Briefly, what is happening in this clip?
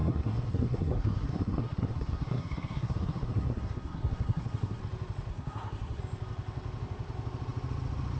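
Royal Enfield Himalayan 450's single-cylinder engine running steadily as the motorcycle is ridden, with its exhaust note rising and falling with the throttle.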